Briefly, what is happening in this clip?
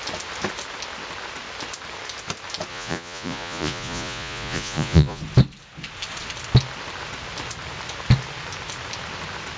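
Steady rain, with scattered sharp knocks and drops.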